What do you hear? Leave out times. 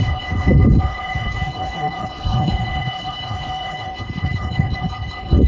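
Dutch level-crossing bells ringing steadily, with several low thumps scattered through the first two-thirds.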